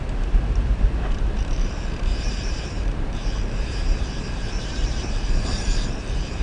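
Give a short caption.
Fly reel's clicker ticking in short, irregular spurts as line moves on the spool while a steelhead is played on a spey rod, over a steady low rumble.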